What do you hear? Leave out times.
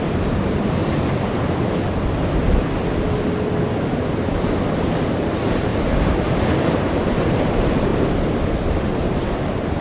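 Storm surf and strong wind over a rough sea, a steady rushing noise.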